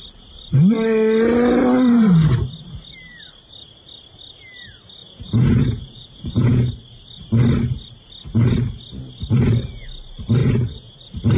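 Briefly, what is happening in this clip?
Young male lion roaring.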